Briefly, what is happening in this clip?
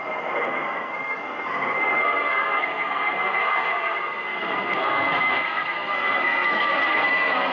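Twin-engine jet airliner climbing out after takeoff and passing overhead: steady jet engine noise that builds in loudness, with a high engine whine that slowly drops in pitch as it goes by.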